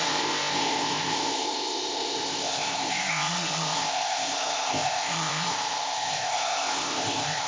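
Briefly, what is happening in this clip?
Nakaya two-stroke chainsaw cutting into the base of a large tree trunk.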